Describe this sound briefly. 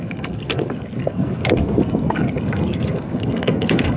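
Water lapping and sloshing against the hull of a small outrigger boat, with wind and a few sharp knocks of things bumping against the boat.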